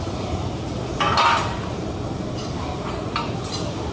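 Metal cookware and utensils clinking and scraping at a teppanyaki griddle over a steady hiss, with one louder ringing clink about a second in and a few short clicks later.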